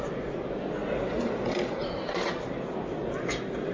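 Steady hubbub of a busy exhibition hall, with indistinct voices, and a few light knocks or clicks scattered through it.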